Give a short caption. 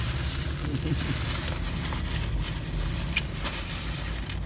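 Paper napkin rustling and the mouth sounds of biting and chewing a flaky beef patty, over a steady low hum inside a car.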